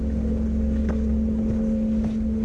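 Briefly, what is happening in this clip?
Skis sliding over snow with wind buffeting a helmet-mounted action camera's microphone, in loud, uneven swells during the descent.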